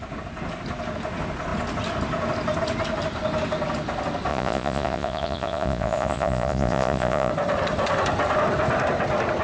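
Miniature steam locomotive hauling a passenger train, approaching and passing close by, growing steadily louder. A steady mid-pitched tone runs through a dense, rapid clatter of wheels and exhaust.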